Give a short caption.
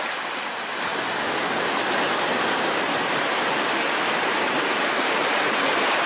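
Black Sea surf washing onto the shore, a steady rushing hiss with slow swells.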